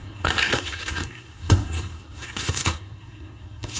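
Tarot cards being shuffled and handled: several short, irregular rustles and snaps.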